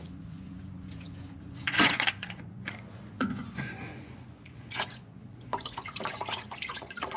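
Used engine oil dripping and splashing into a drain pan as the oil filter is taken off, with a loud sudden splash or clatter about two seconds in and a run of uneven drips and splashes near the end.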